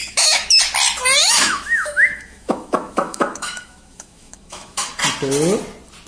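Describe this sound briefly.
Rose-ringed parakeet chattering and calling in quick, wavering high notes.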